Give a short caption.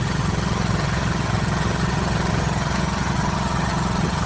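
Riding lawn mower engine running steadily while the mower tows a steel cart loaded with firewood, showing no sign of strain under the load.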